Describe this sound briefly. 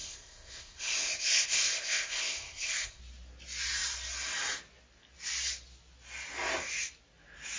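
Cloth rubbing a glossy finish into a wooden axe handle.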